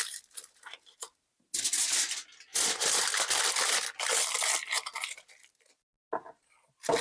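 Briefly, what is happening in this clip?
Aluminium foil crinkling as it is folded and wrapped by hand around sweet potatoes, in several bursts.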